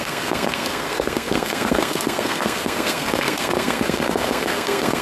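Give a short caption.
Rain falling, a steady patter of many small drops.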